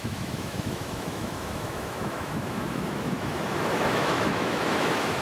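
Surf on a sandy beach: waves washing up and back over the shore, with one breaking wave swelling louder about three and a half seconds in.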